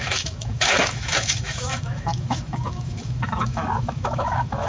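Chickens clucking softly while they peck at food on dirt, with a few sharp taps. Short clucks come about three and a half seconds in.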